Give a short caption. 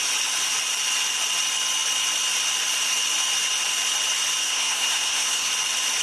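Food processor motor running at full speed as it purées tomato and onion.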